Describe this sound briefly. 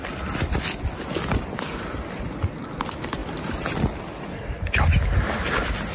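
Boots crunching and brushing through dry grass and brush on a steep climb, in irregular steps with clothing rustling.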